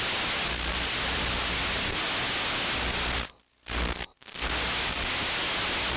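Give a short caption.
Loud, steady static hiss with a faint low hum, cutting out briefly to silence a few times: the audio channel of an analog FPV video downlink from a micro camera-transmitter, recorded at the receiver.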